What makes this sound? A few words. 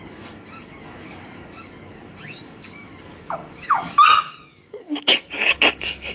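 dog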